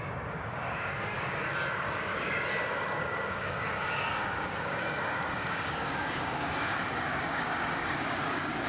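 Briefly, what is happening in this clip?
Delta MD-88 jetliner's tail-mounted turbofan engines at takeoff power during the takeoff roll: a loud, steady jet roar.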